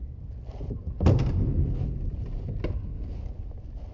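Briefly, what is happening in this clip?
A kayak paddle knocking against the plastic hull of a Lifetime Tamarack Angler kayak.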